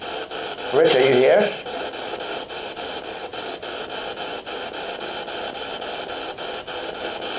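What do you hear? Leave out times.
Ghost-hunting spirit box sweeping radio stations, playing a steady hiss of static through a small external speaker, broken a few times by brief snatches of voice.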